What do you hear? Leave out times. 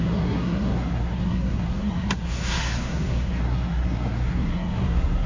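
Heavy diesel engine idling with a steady low drone, typical of a semi-truck parked at a loading dock.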